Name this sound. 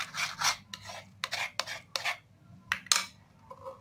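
spatula scraping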